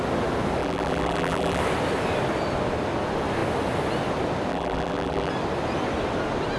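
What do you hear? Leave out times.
Ocean surf.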